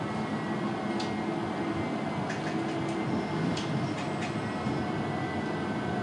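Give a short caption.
Electric tram running along its track, heard from inside the car: a steady rumble with a high whine and a few scattered clicks.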